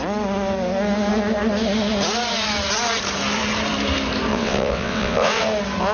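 Motocross dirt-bike engines revving on the track, their pitch climbing and falling back several times as the rider opens the throttle and shifts, over a steady lower engine drone.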